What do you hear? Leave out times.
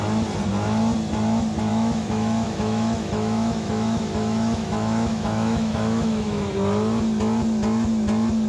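4x4 SUV engine held at high revs while it struggles to climb out of deep mud.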